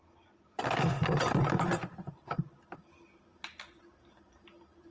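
Small make-up items clattering and knocking as they are handled, in a burst about a second and a half long starting about half a second in, followed by a few light separate clicks and taps. A faint steady hum runs underneath.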